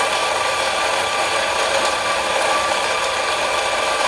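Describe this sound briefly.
ECM Casa electric coffee grinder with 50 mm flat burrs running, grinding coffee beans into a portafilter held under its spout.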